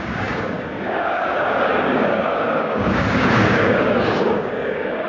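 Football stadium crowd chanting, a continuous wall of many voices that grows louder about a second in.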